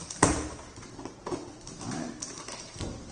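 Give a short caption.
Stainless butter knife slitting and scraping the packing tape on a cardboard box, with irregular taps and scratches against the cardboard.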